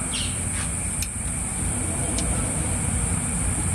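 Light metallic clicks, about four in the first two and a half seconds, as a bolt and small cover plate are handled on a tractor's hydraulic lift cover. Under them runs a steady low mechanical drone with a constant high hiss.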